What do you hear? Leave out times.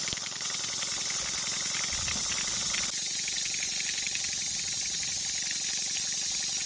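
Stuart Turner No. 10V single-cylinder vertical model steam engine running on live steam, with a loud steady hiss of steam.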